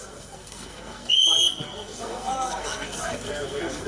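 A referee's whistle: one short, steady, shrill blast about a second in, restarting the bout after a point was scored, over crowd chatter and voices.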